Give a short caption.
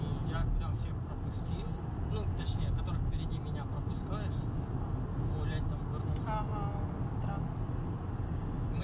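Car cabin noise while driving at highway speed: a steady low road and engine rumble, with a voice talking at times over it.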